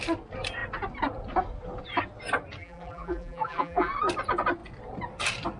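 Rhode Island Red hens clucking in short, irregular calls while they peck at feed, with frequent sharp taps of beaks on the gravelly ground.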